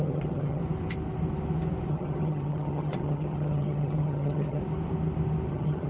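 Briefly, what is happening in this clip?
Airbus A320 cabin noise during taxi: a steady drone from the jet engines at idle.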